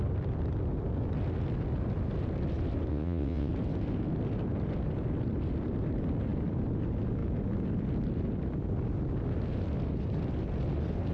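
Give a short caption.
Heavy wind rumble buffeting the camera microphone while riding a Honda X-ADV 750 motorcycle at highway speed.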